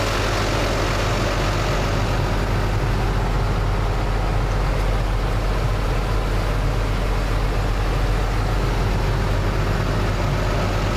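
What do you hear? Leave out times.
Cummins ISB 6.7-litre six-cylinder diesel engine of a Freightliner M2 106 truck idling steadily.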